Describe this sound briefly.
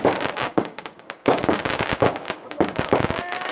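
Aerial fireworks going off: a string of sharp bangs and pops, irregularly spaced, over a steady crackle.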